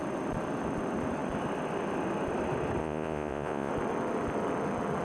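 Paramotor trike in flight: the steady drone of its Vittorazi Moster two-stroke engine and propeller mixed with wind rush, swelling slightly midway.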